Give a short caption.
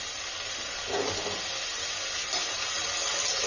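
Rice, peas and spices sizzling in ghee in a pressure cooker on a gas flame.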